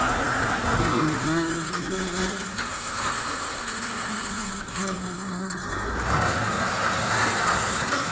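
A vehicle driving on a road: steady road noise with a pitched hum that comes and goes in stretches of about a second and wavers in pitch, and a short low rumble about five and a half seconds in.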